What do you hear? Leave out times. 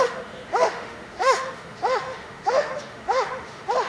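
A police working dog barking.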